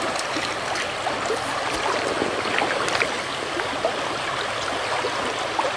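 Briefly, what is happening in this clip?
Shallow river running steadily over gravel, with small splashes and ticks of water.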